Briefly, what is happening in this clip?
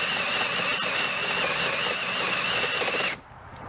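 Cordless drill boring into the underside of an aluminium piston, cutting away metal to lighten it: a steady motor whine with cutting chatter.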